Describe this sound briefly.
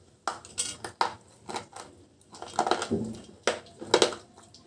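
Close-miked crunching and chewing of hard, brittle white chips coated in black paste.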